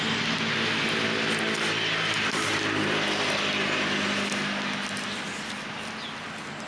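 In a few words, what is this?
engine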